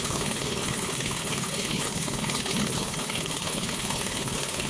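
Pneumatic impact wrench running with a steady rapid hammering rattle as it drives a bead breaker to push a tractor tyre's bead off the rim, after a brief pause at the start.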